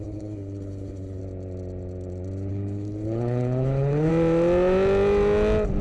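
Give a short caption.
Suzuki GSX-R sportbike engine heard on board, its revs climbing and dropping over and over as the throttle is opened and closed through a run of bends.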